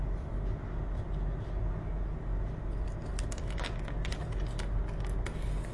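Plastic toy pieces clicking and tapping as they are handled and set down on a tabletop, a quick run of sharp clicks in the second half with a brief rustle near the end, over a steady low hum.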